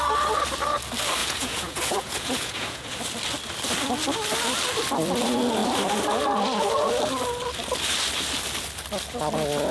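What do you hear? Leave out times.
A flock of chickens clucking in bursts of short, wavering calls, with scattered sharp clicks between them.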